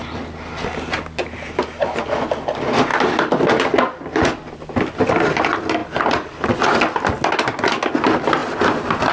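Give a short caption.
A cardboard box being handled and opened: irregular scraping, rubbing and sharp clicks of cardboard flaps and packaging, continuing throughout.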